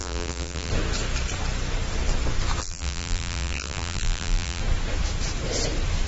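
Pokémon trading cards being handled on a stack: faint flicks and clicks of card edges as cards are slid off the top, with a louder swishing rustle about two seconds in.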